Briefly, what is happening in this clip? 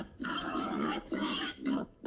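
Babirusa calling.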